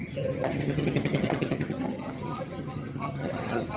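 An engine running close by, heaviest in the first half, over two chops of a meat cleaver on a wooden chopping stump.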